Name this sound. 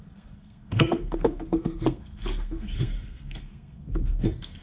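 cordless ratchet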